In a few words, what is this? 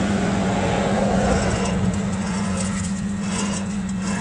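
wheel bearing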